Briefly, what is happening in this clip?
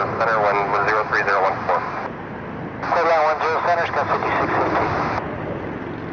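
Jet airliner engine roar at very close range, loud enough to overload the recording.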